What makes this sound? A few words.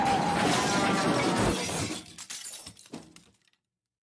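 glass shattering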